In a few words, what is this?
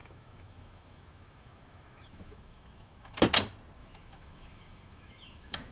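click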